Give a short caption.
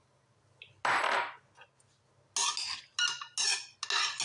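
Metal spoons scraping and clinking against a ceramic bowl as roasted cauliflower and broccoli florets are tossed.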